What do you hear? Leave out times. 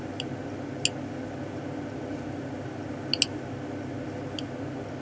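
Computer mouse clicking at irregular intervals, single clicks and quick pairs, over a faint steady hum.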